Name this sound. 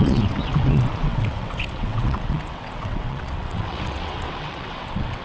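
engine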